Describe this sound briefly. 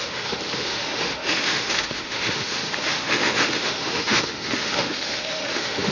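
Wrapping paper being torn off gift boxes by several pairs of hands: continuous ripping and crumpling of paper with frequent louder tears.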